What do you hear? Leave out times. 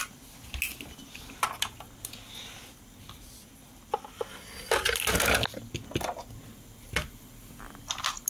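Plastic Playmobil toy pieces being handled and clicked into place, likely the luggage being loaded onto the toy airplane: scattered sharp clicks and taps.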